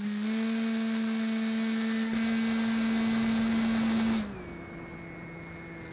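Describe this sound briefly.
Onboard sound of an FPV model aircraft's motor and propeller.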